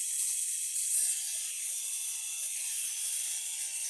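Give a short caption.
Electric tattoo machine running steadily as it lines a tattoo outline in black ink on skin.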